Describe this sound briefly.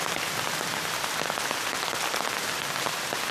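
Steady rain falling, with many single drops landing as sharp, irregular ticks.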